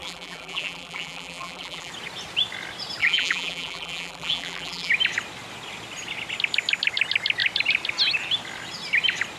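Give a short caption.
Songbirds singing: scattered chirps and short whistled notes, with fast trills of rapidly repeated notes a few times, over a faint steady hiss.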